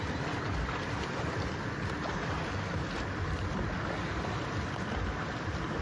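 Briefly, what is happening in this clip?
A swimmer's arm strokes splashing in river water, under steady wind rumble on the microphone.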